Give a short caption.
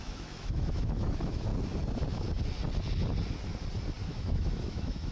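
Gulfstream G650 business jet's twin rear-mounted turbofans running at taxi power, a steady high whine, under heavy wind buffeting on the microphone.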